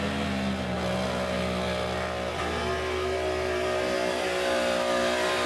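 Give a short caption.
Side-by-side UTV engines running at high revs, their pitch dropping and climbing again several times as the throttle is worked.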